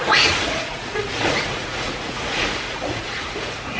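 Nylon jacket rustling and swishing as it is pulled over the head and onto a body already in many layers, with one sharp, loud swish about a third of a second in and softer rustles after.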